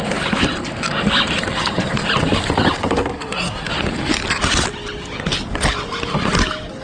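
Kayak being paddled: irregular paddle splashes and knocks, with two louder knocks about four and a half and six and a half seconds in.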